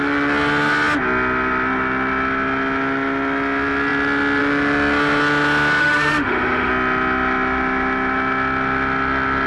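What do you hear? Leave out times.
Ferrari 458 GT2's V8 racing engine heard from inside the cockpit, accelerating hard.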